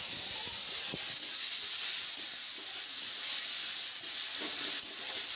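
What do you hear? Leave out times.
Onion and spice paste sizzling in hot oil in a kadai, stirred with a metal spatula. The spatula scrapes along the pan and gives a few sharp taps against it.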